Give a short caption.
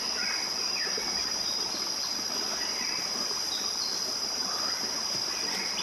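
Forest stream running, a steady rush of flowing water.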